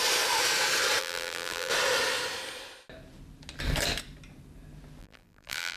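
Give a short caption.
Dyson Gen5detect cordless stick vacuum motor running steadily.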